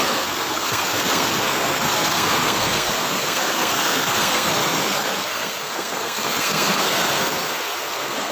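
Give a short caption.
Small sea waves washing onto a pebble shore and against a stone seawall.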